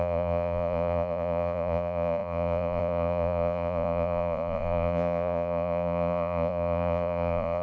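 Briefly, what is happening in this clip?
Off-road vehicle engine heard from on board while driving a dirt trail, running steadily with its pitch rising and falling as the throttle changes.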